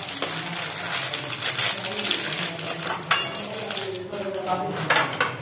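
Plastic biscuit wrappers crinkling and tearing as the packets are ripped open by hand, with light clicks of biscuits and fingers against a steel plate.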